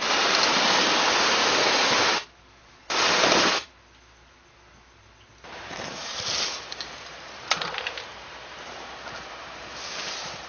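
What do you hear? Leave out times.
Camcorder footage played back with a constant hiss and voices speaking Spanish in short stretches.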